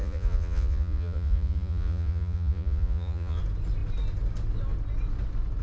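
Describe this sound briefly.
Open-top double-decker bus in motion: a steady low rumble of the engine and road running, with wind buffeting from the open upper deck. Passengers' voices come and go over it.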